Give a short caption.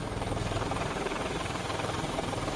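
Eurocopter EC120 Colibri helicopter flying overhead and descending to land, its main rotor and turbine running loud and steady.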